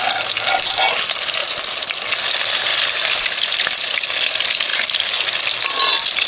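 Sucker fish cakes sizzling in hot oil in a cast-iron Dutch oven, a steady crackling hiss; one cake is turned over with a metal spatula.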